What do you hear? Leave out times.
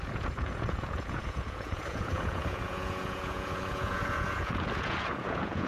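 Gilera Runner scooter, its 125cc engine fitted with a 180cc cylinder, running at speed under heavy wind noise on the microphone.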